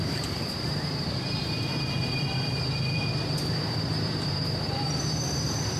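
A steady low mechanical hum with a thin, steady high-pitched whine above it and a few faint clicks.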